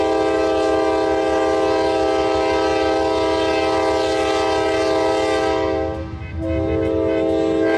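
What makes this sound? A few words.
freight train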